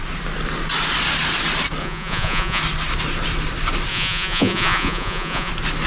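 Aerosol can of brake parts cleaner sprayed onto a brake rotor to degrease it: a sharp hissing burst of about a second starting about half a second in, then fainter hiss, with a single knock about four and a half seconds in.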